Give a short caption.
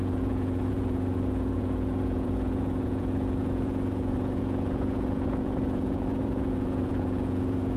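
Enstrom helicopter in flight, heard from inside the cockpit: a steady drone of engine and rotors with a constant low hum, holding at one level.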